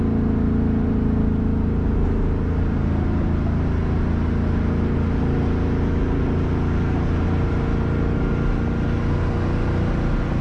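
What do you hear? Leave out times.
A 2004 Mustang GT's V8, heard from inside the cabin through a new Borla ATAK cat-back exhaust with a catless X-pipe, running steadily at cruise.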